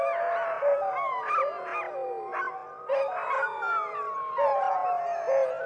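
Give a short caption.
A chorus of howling canines.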